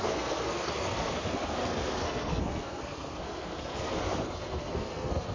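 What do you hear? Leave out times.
Hurricane-force wind and driving rain blowing hard, rising and falling in gusts, with the wind buffeting the microphone.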